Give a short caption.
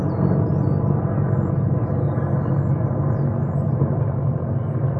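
Large military helicopter flying past, its rotors and engines making a steady drone of many layered tones that slowly fades as it moves away. Faint bird chirps over it.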